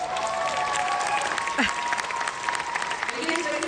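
Concert audience applauding and cheering. There is a single sharp knock just under two seconds in.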